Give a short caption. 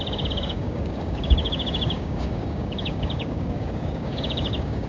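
Small creature chirping.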